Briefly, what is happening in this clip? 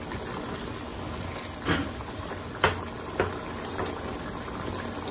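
Chicken and tomato curry sauce bubbling and sizzling in a nonstick frying pan on high heat, while a wooden spatula stirs it and knocks against the pan several times.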